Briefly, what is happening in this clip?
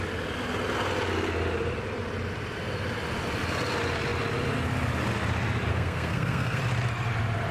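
Several KTM motorcycle engines idling together, with occasional revs as the bikes move off.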